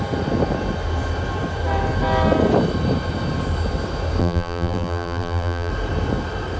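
Several diesel locomotives running light past a grade crossing, their engines giving a steady low rumble. Steady ringing tones run over the top, loudest about two and a half seconds in.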